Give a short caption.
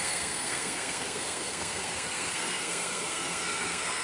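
CPTM electric commuter train running past along the platform: a steady rumble of wheels on rail with a faint steady whine on top.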